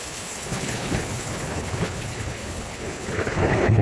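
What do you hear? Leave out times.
Heavy rain falling steadily through a thunderstorm.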